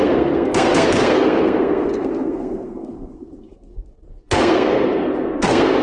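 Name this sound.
rifle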